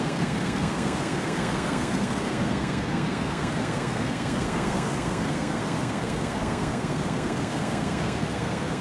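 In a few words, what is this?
wind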